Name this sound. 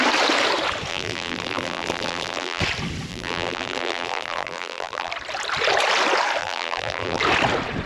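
water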